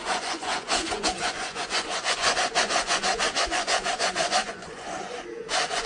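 A hand scrubbing the padded fabric cover of a baby bouncer seat, worked in with spray cleaner, in quick back-and-forth strokes at about five a second. The strokes pause briefly a little before the end, then start again.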